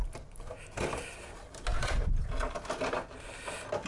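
An ISA drive-controller card being worked out of its slot in a metal PC case, its ribbon cables dragging: scraping and rustling, with a sharp click about a second in and a louder scrape about two seconds in.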